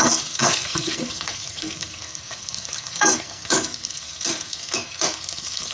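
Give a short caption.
Onion cubes sizzling in hot oil in a metal kadhai, stirred with a perforated metal skimmer that scrapes and clinks against the pan in irregular strokes over a steady frying hiss.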